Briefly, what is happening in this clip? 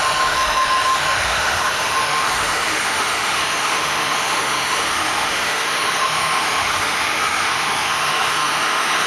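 Oreck orbital floor machine running steadily, its pad scrubbing wet tile and grout: a continuous motor hum and scrubbing noise with a faint steady whine.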